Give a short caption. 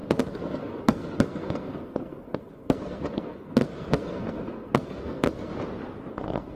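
Aerial fireworks display: shells launching and bursting in rapid volleys of sharp bangs, each bang trailing off in a reverberant rumble.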